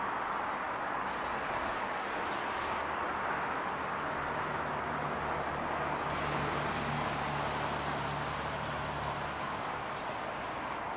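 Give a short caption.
Steady hiss of road traffic.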